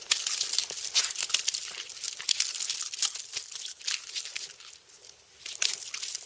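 A freshly caught European sea bass thrashing on a concrete surface: a dense run of rustling slaps and clicks for the first few seconds, then a few separate sharp slaps near the end.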